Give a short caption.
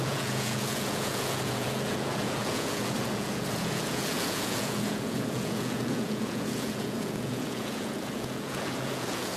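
Triple Mercury outboard engines on center-console boats running at speed, a steady engine drone over the splash of the hull through waves and wind on the microphone.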